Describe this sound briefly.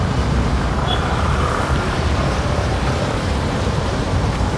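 Road traffic on a rain-wet street, with cars and motorcycles passing close by, heard from a moving bicycle as a steady, heavy low rumble.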